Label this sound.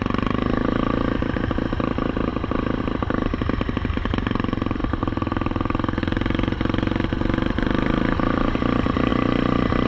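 engine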